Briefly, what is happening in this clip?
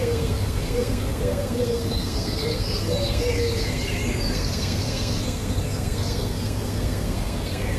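Dawn chorus: several garden songbirds singing overlapping trills, chirps and phrases throughout.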